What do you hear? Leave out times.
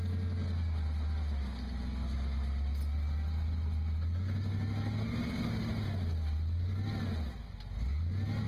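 Rock buggy's engine running under load at high, steady revs while the buggy crawls up a rock ledge.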